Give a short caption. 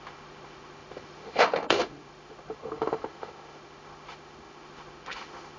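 Scattered knocks and clatters of things being handled as someone rummages around, searching.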